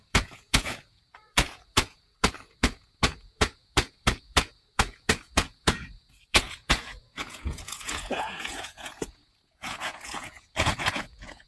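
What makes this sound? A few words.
plastic sack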